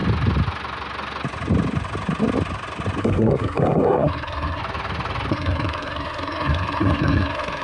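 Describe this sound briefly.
Case David Brown 990 tractor engine running as the tractor is driven slowly. A steady drone is broken by several louder low rumbling bursts.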